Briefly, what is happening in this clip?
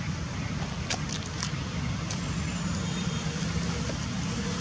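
Steady low rumble of distant road traffic under an even hiss.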